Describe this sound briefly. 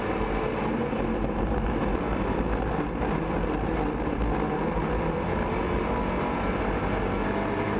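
Dirt-track race car engine running hard at racing speed, heard from inside the cockpit over constant wind and track noise. Its pitch rises and falls.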